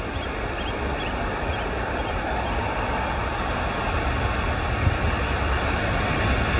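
Class 66 diesel-electric locomotive, its two-stroke V12 diesel working, hauling a freight train on the approach, growing steadily louder as it nears.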